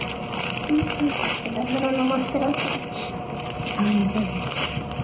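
Plastic gift wrapping crinkling and rustling in short spells as a present is unwrapped, with quiet murmured voices in between.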